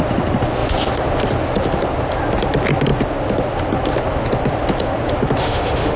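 Irregular light taps and clicks of fingers on a phone's touchscreen, close to the phone's own microphone, as a name is typed in, over a faint steady hiss.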